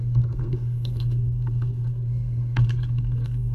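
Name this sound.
keyboard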